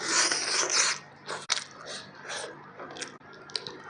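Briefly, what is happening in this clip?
A person chewing mouthfuls of fish biryani eaten by hand.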